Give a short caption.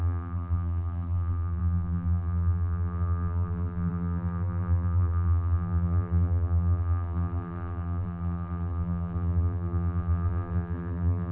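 Motorcycle being ridden, heard from the bike itself: a steady low rumble of engine and wind, with the engine pitch rising slowly a couple of times.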